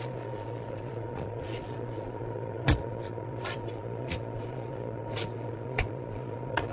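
Hands flipping and sliding knitted yarn squares over on a tabletop: soft rustling of the fabric with a few light clicks, the sharpest about three seconds in, over a steady low background hum.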